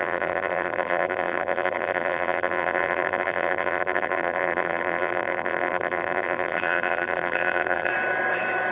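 Sound-decoder recreation of an EMD E8A diesel, its twin 12-cylinder 567 engines running steadily, played by a LokSound 5 decoder through a small Tang Band W1-2361S speaker in a model locomotive. About six and a half seconds in, the locomotive bell starts ringing, and the horn begins to blow just before the end.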